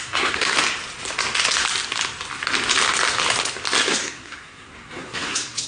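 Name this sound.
plastic packaging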